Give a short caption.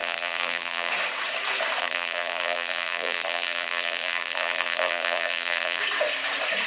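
Masala-coated chicken pieces deep-frying in hot oil in an aluminium kadai, a steady dense sizzle with faint crackles.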